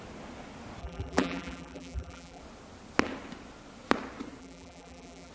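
Medicine ball slammed onto the floor three times, each a sharp hit about a second or two apart, followed by a short echo.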